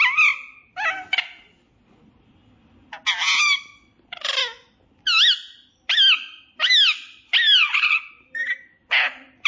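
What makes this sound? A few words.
parakeet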